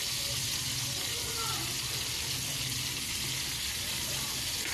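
Marinated fish pieces sizzling in oil on a tawa, a steady frying hiss, with a short click near the end.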